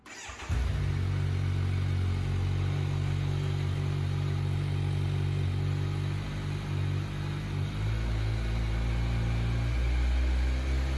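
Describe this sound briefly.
Kawasaki Ninja 1000SX's 1043 cc inline-four running through its stock exhaust.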